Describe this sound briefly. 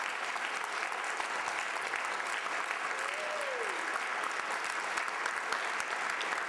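Audience applauding loudly and steadily after a spoken-word performance.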